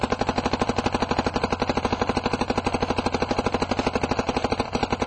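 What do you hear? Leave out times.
Smart Parts Shocker NXT paintball marker firing in long, fast strings of shots.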